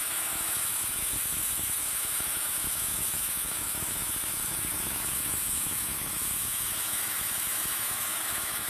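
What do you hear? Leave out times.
Electric angle grinder with an abrasive disc grinding the surface of a steel pipe: a steady hissing grind over the motor's whine, held at an even pressure.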